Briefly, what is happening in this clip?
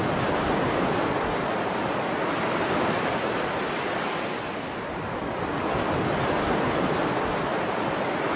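Ocean surf.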